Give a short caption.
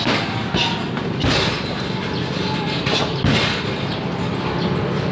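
Gloved punches and a shin kick landing on hanging leather heavy bags: a handful of sharp smacks with gaps between them.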